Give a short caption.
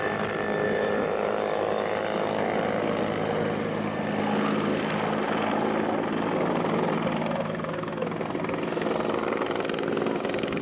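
Bell 412 helicopter in flight, its four-bladed main rotor and twin turboshaft engines running steadily.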